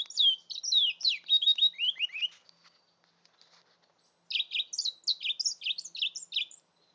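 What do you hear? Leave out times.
A young mule canary singing.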